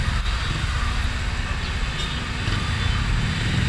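Motorcycle engine running at low speed: a steady low rumble.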